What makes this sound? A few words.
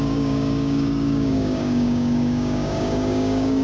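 truck engine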